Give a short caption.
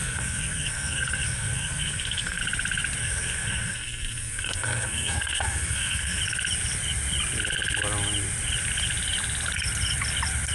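A night chorus of frogs calling in repeated pulsed bursts over a steady trill of crickets and insects, with a few louder calls standing out.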